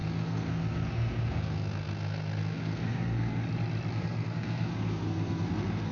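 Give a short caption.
John Deere 5045 4WD tractor's diesel engine running at a steady speed, bogged in paddy-field mud.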